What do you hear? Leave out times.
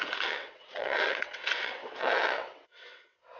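A person breathing heavily close to the microphone: about six short, breathy breaths in a row, the last ones shorter and fainter.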